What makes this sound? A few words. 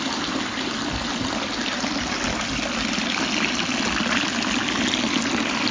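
running water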